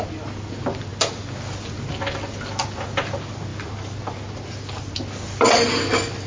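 Wooden chess pieces knocking on the board and a chess clock's button being pressed during a rapid game. Two sharp clicks come about half a second and a second in, then a few fainter taps, and a longer clattering knock about five and a half seconds in.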